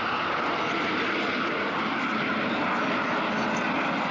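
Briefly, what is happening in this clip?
Two de Havilland Vampire jets taking off in formation and climbing away, their jet engines at take-off power making a loud, steady rushing noise.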